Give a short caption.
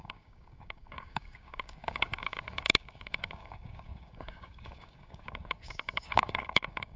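Irregular knocks and rustling close by while a hooked salmon is played from the riverbank.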